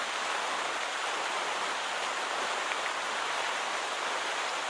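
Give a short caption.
A steady, even rushing hiss with no pitch or rhythm, like heavy rain or running water.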